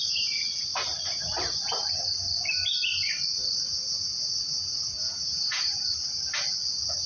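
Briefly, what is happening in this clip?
Wild birds chirping and calling back and forth in short phrases over a steady, high-pitched insect drone.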